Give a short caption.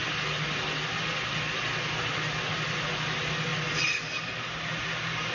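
Biro Model 55 meat band saw running with a steady hum while pork loins are cut into Western ribs.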